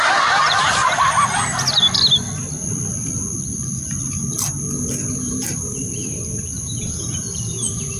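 A few short bird chirps over a steady low hum, with a faint high-pitched tone held throughout. A loud burst of noise at the very start fades away within about a second.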